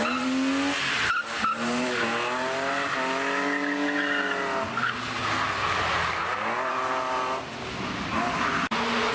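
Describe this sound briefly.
Drift cars' engines revving hard, rising and falling again and again as they slide through hairpin bends, with tyres squealing and skidding on the tarmac.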